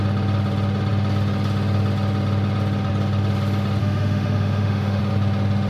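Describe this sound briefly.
Super 8 film projector running: a steady motor hum and whirr that does not change.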